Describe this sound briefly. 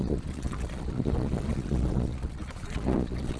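Wind rushing over the microphone aboard a multi-oared Venetian rowing boat under way.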